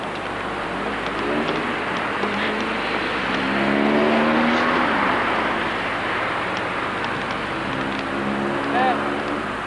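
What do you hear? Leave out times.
A passing motor vehicle.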